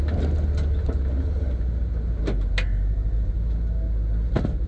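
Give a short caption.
A 1970 Chevy C50 dump truck's engine, heard from the cab.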